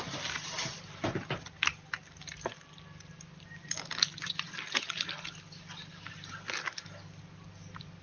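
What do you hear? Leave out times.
Clear slime squelching and popping with irregular wet clicks as hands squeeze and stretch it. A steady low hum runs underneath.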